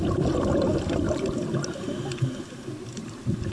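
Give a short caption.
Scuba diver breathing through a regulator, heard underwater.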